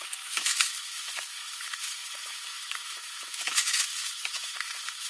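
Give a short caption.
Hands scraping and pushing loose potting soil up around sweet potatoes in a plastic seed tray.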